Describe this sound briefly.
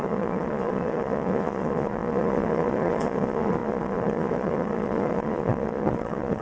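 Running noise heard from inside a moving VIA Rail passenger train.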